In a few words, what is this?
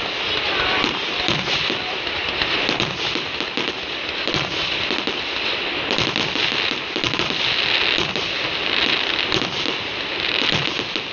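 fireworks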